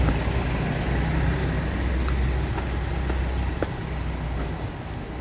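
Steady low outdoor rumble with a few faint taps, starting abruptly a quarter of half a second in after silence.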